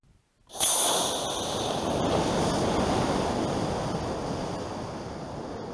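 Model rocket motors igniting at liftoff: a sudden loud whooshing rush about half a second in, fading slowly as the rocket climbs away.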